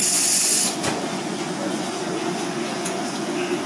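Aerosol vapocoolant spray hissing from a can onto the skin to chill it frosty before a needle goes in. The hiss cuts off sharply about a second in, leaving a low steady hum.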